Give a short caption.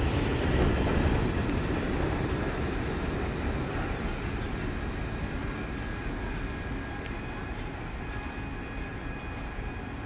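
R62A subway train pulling out of the station.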